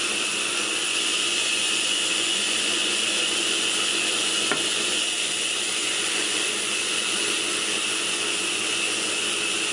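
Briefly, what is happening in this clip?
Sawmill band saw running steadily while a log is fed through it, a constant mechanical whine and rush.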